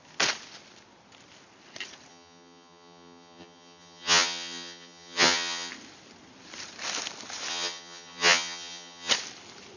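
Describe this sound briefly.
Tanto-style knife blade on a three-section survival baton being swung through nettles and grass, each stroke a sharp swish and crunch of cut stems.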